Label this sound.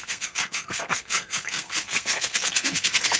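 scraping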